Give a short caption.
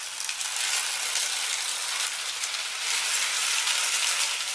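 Lionel 675 toy steam locomotive and passenger cars running around a loop of three-rail tinplate track: a steady metallic rattle and clatter of wheels on rail and the locomotive's motor gearing.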